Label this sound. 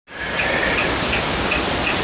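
ticking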